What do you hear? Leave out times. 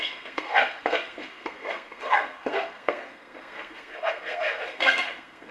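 A long metal spoon scraping and clinking against the sides and bottom of a metal cooking pot as thick tomato-onion masala is stirred, in irregular strokes with a brief metallic ring after some of them.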